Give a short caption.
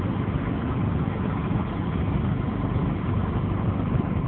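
Steady low rumble of vehicle engine and road noise, with a faint steady high tone above it.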